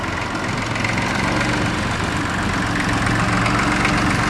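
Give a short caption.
Small vintage tractor engine running steadily while the tractor tows a trailer.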